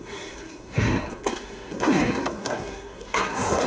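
Handling noise from a police body camera during a struggle on the floor: clothing rubbing over the microphone and the knocks and rattles of gear, in irregular bursts, loudest near the end as the camera is jolted.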